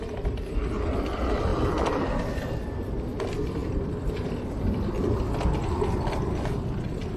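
Ticking of a bicycle's rear freewheel hub as the rider coasts, with irregular clicks and rattles over steady city street noise.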